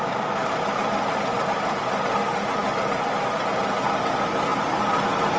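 Moss Caribbean Breeze 36-inch industrial ceiling fan running steadily on medium-high, a steady motor hum with the rough running of worn bearings, which the owner takes to be pitted.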